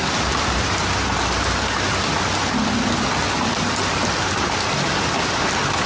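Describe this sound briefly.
Steady rain falling on a garden and wet paving, an even hiss with scattered sharper drop ticks.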